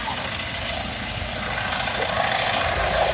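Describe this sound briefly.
Air ambulance helicopter lifting off: a steady rushing rotor and engine noise with a faint steady hum.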